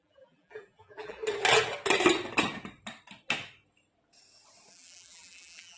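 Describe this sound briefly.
Corn cobs being shifted around in a pressure cooker pot.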